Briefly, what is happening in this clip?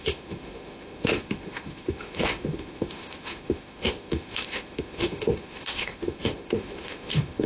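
Clear slime mixed with eyeshadow powder and glitter being squished and kneaded by hand, giving a string of sticky clicks and pops.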